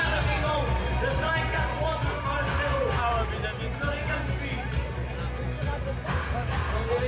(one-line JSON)
{"title": "Place des Arts, Montreal, Lhomme canon", "date": "2010-07-18 20:30:00", "description": "World Listening Day.\nFestival Juste Pour Rire", "latitude": "45.51", "longitude": "-73.57", "altitude": "30", "timezone": "America/Montreal"}